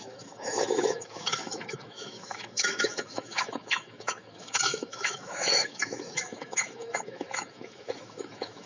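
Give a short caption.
Close-up eating sounds: a person chewing and swallowing a boiled egg, with scattered sharp clicks of a metal spoon against the bowl.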